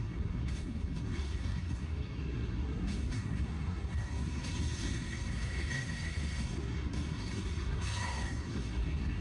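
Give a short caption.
Freight cars of a Norfolk Southern train (tank cars, covered hoppers and boxcars) rolling past on steel rails: a steady heavy rumble of wheels on track.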